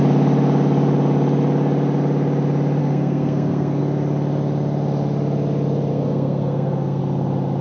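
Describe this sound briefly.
A 1967 wooden Century Arabian runabout's inboard engine running at speed over the water, with spray hissing off the hull.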